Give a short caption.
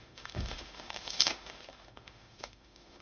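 Clear plastic wrap of a vacuum-packed mattress crinkling and tearing as a knife slits it open, in scattered short crackles.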